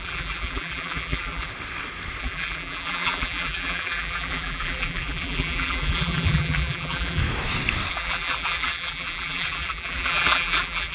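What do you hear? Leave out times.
Skis sliding and carving on packed snow: a steady scraping hiss that swells and fades with each turn, with a low rumble under some of the swells.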